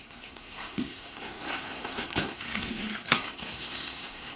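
Knife cutting and scraping through the tape and cardboard of a Christmas tree box, with crinkling and a few sharp knocks.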